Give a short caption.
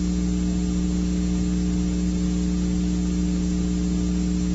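Steady electrical hum with a faint hiss, unchanging throughout, with no other sound over it.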